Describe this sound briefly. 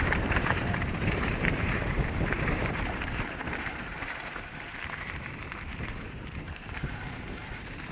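Downhill mountain bike ridden fast over a dirt and gravel trail: continuous tyre rumble and wind on the microphone, with knocks and rattles from the bike over bumps.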